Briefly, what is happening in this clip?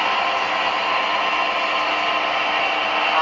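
Sound decoder in an HO-scale model diesel locomotive playing a steady diesel engine sound.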